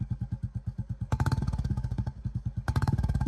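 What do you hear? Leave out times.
Royal Enfield Bullet 350's single-cylinder engine idling through an aftermarket Foldez Indori silencer, with an even, deep 'dug dug' exhaust beat. A few sharper, louder beats stand out here and there.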